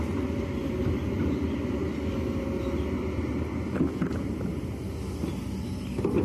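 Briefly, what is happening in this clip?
Kobelco SK210HD hydraulic excavator working a gravel pile: its diesel engine runs steadily under load.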